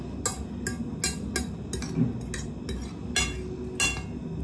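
A metal fork clinking and scraping against a plate while picking up noodles: a string of short, sharp clicks, the two loudest about three and three and a half seconds in.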